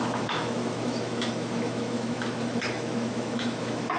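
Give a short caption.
Scattered faint clicks and taps of a small screw being worked by hand through drilled holes in a metal detector's shaft tube.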